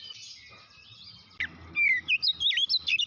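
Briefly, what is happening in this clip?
Oriental magpie-robin singing.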